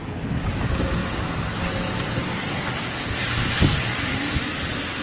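Steady rumble of city street traffic, with one sharp knock about two-thirds of the way through.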